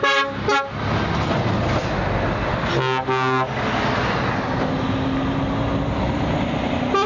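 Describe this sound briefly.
Lorry diesel engines pulling away, their pitch rising and falling, while air horns sound several times.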